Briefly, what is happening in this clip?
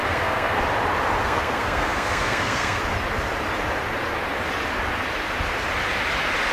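Boeing 777-300ER's GE90-115B turbofan engines running as the airliner taxis.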